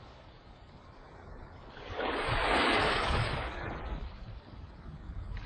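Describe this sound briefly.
Small, gentle waves breaking and washing up a sandy beach.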